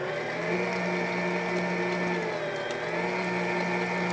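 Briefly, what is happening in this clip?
A few sharp clicks.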